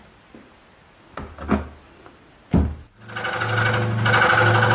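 A few soft thumps and a sharp knock, then an electric scroll saw starts about three seconds in and runs steadily with an even pulsing hum, getting louder about a second later as it takes up its work on the veneer packet.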